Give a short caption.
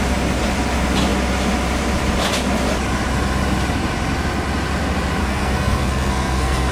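Large diesel engine idling steadily with a low, even drone.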